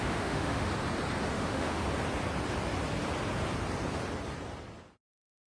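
Muddy floodwater of a swollen river rushing in a steady torrent. The sound fades and cuts off about four and a half seconds in.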